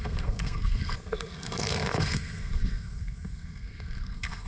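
Light knocks and handling noises aboard a fishing kayak over a low rumble, with a sharper knock and a brief hiss about two seconds in.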